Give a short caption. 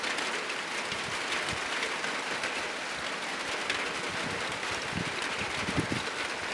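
Heavy rain falling steadily on a roof, a dense even hiss with scattered louder drops.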